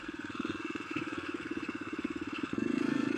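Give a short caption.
Dirt bike engine running on a rough trail.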